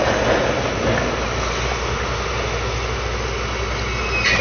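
Steady diesel engine rumble of heavy machinery working at a distance, an excavator and a dump truck. About four and a half seconds in comes a single sharp knock with a short falling whistle after it.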